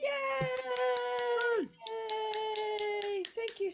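A woman cheering with two long drawn-out calls, each held on one pitch, the first sliding down at its end, over scattered hand claps. A short spoken bit comes near the end.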